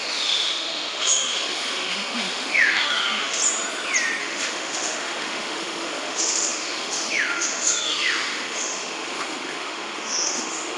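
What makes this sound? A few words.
animal calls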